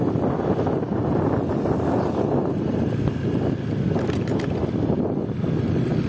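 Wind buffeting a phone's microphone while travelling along a road at speed, with vehicle road and engine noise beneath it.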